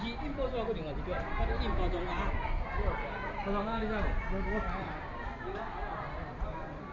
No., Shífēn St, New Taipei City - Soundwalk